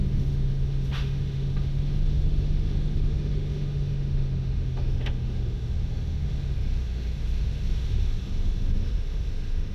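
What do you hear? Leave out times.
Car engine running steadily while driving, with the low rumble of tyres on an unpaved dirt road heard from inside the cabin.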